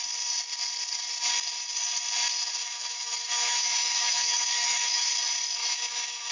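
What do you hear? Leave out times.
Bench belt sander running as thin wrought iron bars are held against the belt to clean them up: a steady grinding with the motor's hum underneath, easing off briefly a few times as the bars are lifted and moved.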